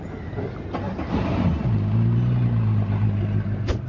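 An engine rumbling, then settling into a steady low idle hum about two seconds in, with a sharp click near the end.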